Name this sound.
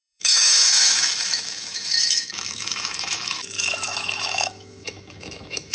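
pouring water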